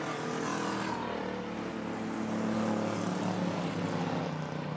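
Engines of short-track stock cars racing around an oval, a steady layered drone of several motors that gets a little louder from about halfway through as the cars come by.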